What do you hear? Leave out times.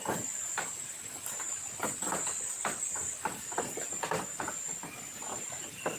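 Insects trilling steadily at a high pitch, with scattered light knocks and clicks at irregular moments.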